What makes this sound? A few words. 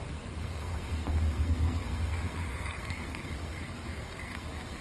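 sailboat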